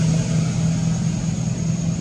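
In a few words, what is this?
engine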